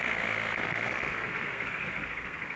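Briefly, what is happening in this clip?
Diesel engines of rice-field machinery (combine harvester and tractor) running steadily under load while towing through mud, the engine note shifting slightly in pitch.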